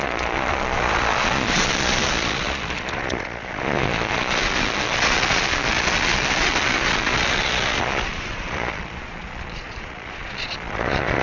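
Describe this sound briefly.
Airflow rushing and buffeting over the onboard camera's microphone as the ParkZone Radian electric motor glider flies, a gusty hiss that rises and falls.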